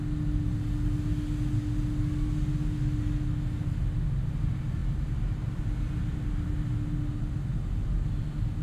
soundmap: köln/ nrw
toreinfahrt, grosses rohr zu einer lüftungsanlage dazu im hintergrund staubsaugergeräusche, nachmittags
project: social ambiences/ listen to the people - in & outdoor nearfield recordings
bruesselerstrasse, einfahrt, June 2008